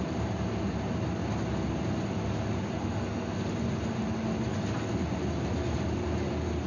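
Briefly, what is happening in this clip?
Inside a city bus running on a snow-covered street: a steady engine and road rumble.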